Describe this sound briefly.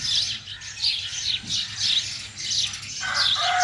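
Many small birds chirping, a constant dense chatter of short high notes.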